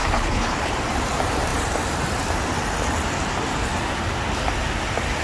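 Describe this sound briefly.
Wind buffeting the microphone outdoors, a steady low rumble that rises and falls slightly.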